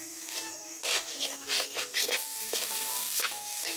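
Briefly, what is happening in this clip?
Metal slotted ladle scraping and knocking against a steel wok as rice is stir-fried, over a light sizzle.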